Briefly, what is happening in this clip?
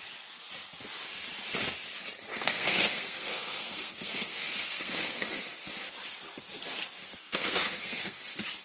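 Rustling of fabric being handled: a puffy down jacket and a padded cushion or bedding being lifted and moved, with a few light knocks.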